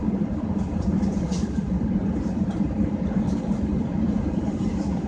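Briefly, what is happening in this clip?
Airliner engines and cabin noise heard from inside the passenger cabin: a steady, loud low drone as the plane rolls along the runway.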